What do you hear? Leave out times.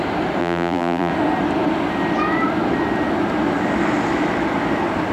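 Twin jet engines of a Boeing 777-200 at takeoff thrust as the airliner lifts off and climbs: a steady, loud rumbling noise that grows slowly louder.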